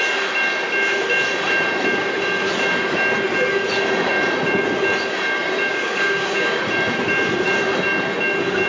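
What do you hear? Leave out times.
Freight train cars, mostly loaded tank cars, rolling past close by.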